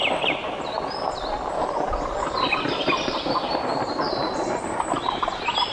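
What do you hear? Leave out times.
Sound-designed call for the dinosaur Guanlong wucaii made of bird-like chirps.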